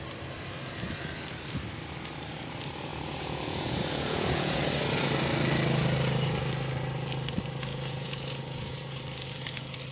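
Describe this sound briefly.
Ride noise from a pedicab rolling along a concrete road: a steady hum with rattling and crackling.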